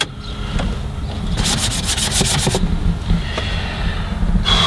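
A truck's starter circuit on a flat 24-volt battery bank, chattering briefly when the key is turned: a quick run of rasping clicks, about seven a second for just over a second, and the engine does not start. A rushing noise with a high steady tone comes in near the end.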